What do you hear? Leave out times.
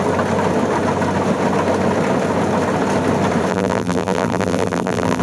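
Kubota DC70 rice combine harvester running steadily as it drives forward, its diesel engine and machinery making a dense, even mechanical noise.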